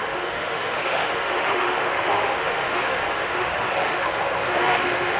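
Four jet engines of a Boeing 747-400 running at low taxi power as the airliner rolls past, a steady rushing hum that grows slightly louder.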